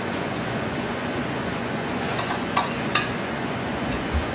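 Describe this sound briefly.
A metal utensil clinking and scraping against a stainless steel mixing bowl as a salad is tossed and served onto a plate: a few sharp clinks.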